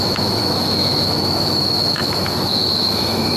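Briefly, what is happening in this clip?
Footsteps crunching and rustling through dry fallen leaves on a woodland floor, under a steady high-pitched drone of crickets or other insects.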